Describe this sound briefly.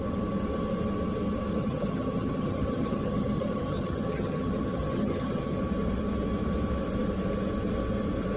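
Steady background hum with a thin high tone throughout, from a fan or appliance in the room. Against it, a few faint light clicks from jewelry pliers working a stiff jump ring.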